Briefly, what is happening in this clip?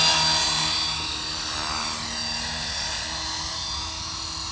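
Electric 450-size RC helicopter with a 3,500 kV brushless motor flying: a steady high whine from the motor and drive gears with rotor blade swish.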